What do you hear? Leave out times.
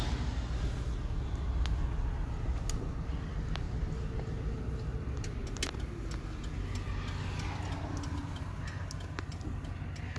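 Car driving on a road, heard from inside the cabin: a steady low engine and road rumble.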